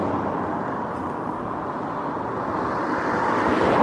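Distant road traffic: a steady rushing noise that grows louder near the end.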